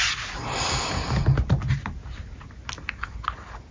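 Soft rustling, then a string of light clicks and taps from about one and a half seconds in, as a Nike x Sacai Vaporwaffle sneaker is handled on a desk.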